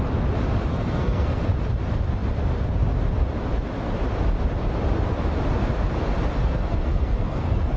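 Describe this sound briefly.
Strong wind buffeting the microphone over the steady rush of rough surf breaking on a sandy beach.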